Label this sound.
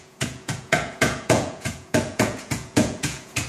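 hammer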